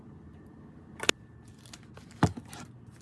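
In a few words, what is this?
scissors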